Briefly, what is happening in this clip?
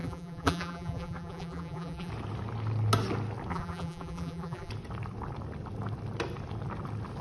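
Soup boiling in a large aluminium pot, a steady bubbling. A metal ladle clinks sharply against the pot several times as the soup is stirred.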